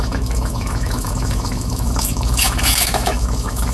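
Lemon pepper sauce simmering in a stainless steel skillet, bubbling with small irregular pops and a few sharper clicks about two to three seconds in, over a low steady hum.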